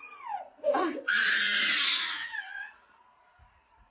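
A toddler crying: short rising-and-falling whimpering cries, then a long loud scream-like wail about a second in that dies away near the three-second mark.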